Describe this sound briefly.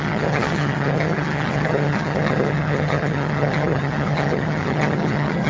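New Holland 570 small square baler working behind a tractor, picking up hay and packing it in the bale chamber with a rhythmic mechanical clatter over the tractor's engine.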